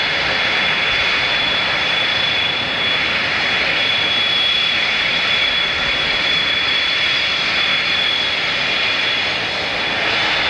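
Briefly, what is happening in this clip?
McDonnell Douglas DC-10-10 jet airliner's General Electric CF6 turbofan engines running at taxi power: a high, steady whine over a loud rushing hiss.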